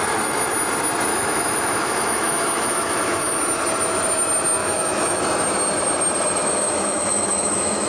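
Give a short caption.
JetsMunt M166 model jet turbines of an RC Airbus A380 running, with a steady rushing noise.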